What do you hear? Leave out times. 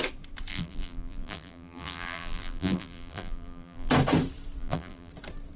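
Foil trading-card pack wrappers crinkling and tearing open as packs and cards are handled on a table: an irregular string of sharp crackles and clicks, a few of them loud.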